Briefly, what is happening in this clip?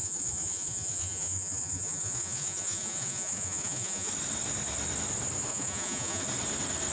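Crickets trilling steadily in a continuous high-pitched chorus.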